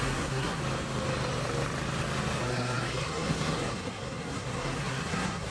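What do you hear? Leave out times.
Small engine of a compressed earth block press running steadily under load.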